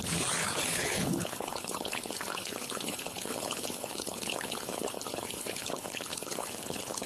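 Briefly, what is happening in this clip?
Water pouring and splashing in about six short bursts over a steady trickling hiss.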